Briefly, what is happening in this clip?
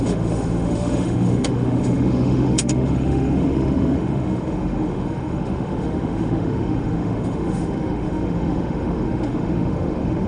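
Car engine and road noise heard from inside the moving car.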